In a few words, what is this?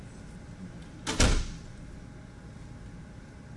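thump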